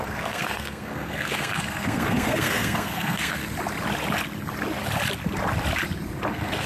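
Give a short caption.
Gusting wind buffeting the phone's microphone over small Gulf waves lapping at the shoreline.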